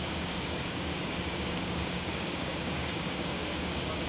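Steady rushing noise on an Airbus A319's flight deck during the approach: airflow over the airframe with a low engine hum underneath, cutting in abruptly right at the start.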